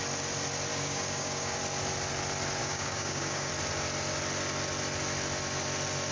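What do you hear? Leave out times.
Steady hum of wall panel production-line machinery running, with many fixed motor tones.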